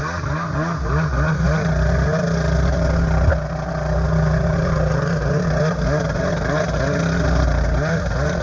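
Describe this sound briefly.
Stand-up jet ski's two-stroke engine running hard, its pitch rising and falling with the throttle, over the rush of water.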